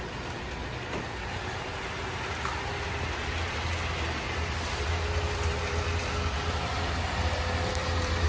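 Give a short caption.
HO scale model diesel locomotive pulling loaded coal hopper cars along the layout track.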